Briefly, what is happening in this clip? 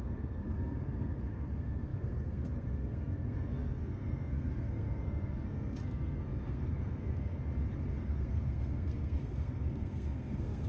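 The Airbus A350-900's Rolls-Royce Trent XWB turbofans at takeoff thrust during the takeoff roll, heard from inside the cabin. A loud, steady low rumble with steady engine tones running over it.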